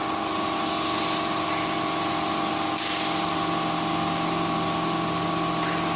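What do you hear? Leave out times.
Hot plate plastic welding and cutting machine running with a steady hum.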